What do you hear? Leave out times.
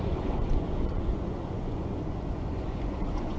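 Sea waves washing over a rocky shore, with a low rumble of wind on the microphone.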